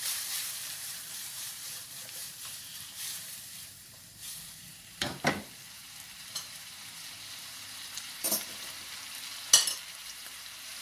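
Chicken and vegetable stir-fry sizzling in a nonstick frying pan over a gas flame: a steady frying hiss, louder at first while the pan is tossed. Three sharp knocks come about halfway and later.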